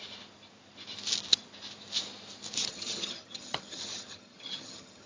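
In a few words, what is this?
touchscreen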